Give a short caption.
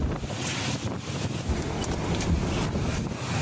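Storm-force wind gusting in a heavy rainstorm, buffeting the microphone with a loud, uneven rumble over the hiss of driving rain.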